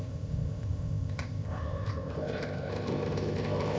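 FitRx Pro percussion massage gun, two clicks about one and a half seconds in, then its motor starts a faint, steady hum. The pitch shifts in steps.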